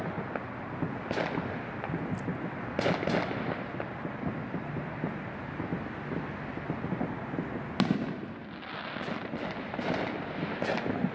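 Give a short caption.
Fireworks going off around the neighbourhood.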